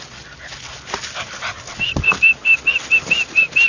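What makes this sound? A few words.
puppy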